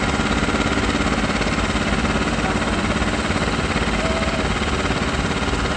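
Steady engine hum of ground-service machinery around a parked airliner, running evenly without change.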